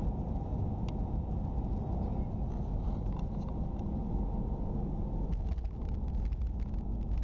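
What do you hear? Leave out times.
Jet airliner cabin noise: a loud, steady low rumble of engines and airflow on final approach.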